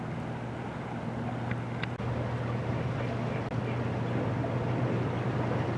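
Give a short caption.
Steady rushing of a river's current flowing past shelf ice, with a faint low hum underneath.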